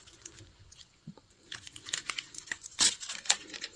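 Dry lower leaves being pulled off a pineapple crown by hand, faint crackling and tearing. It is near quiet at first, then scattered crackles and snaps, the loudest about three seconds in.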